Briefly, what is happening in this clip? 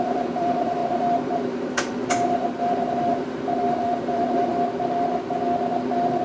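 CW sidetone from a transceiver.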